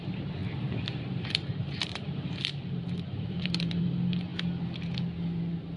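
Kitten gnawing a hard catfish head, its teeth making irregular sharp crunches, most of them between about a half and four and a half seconds in. A steady low hum runs underneath.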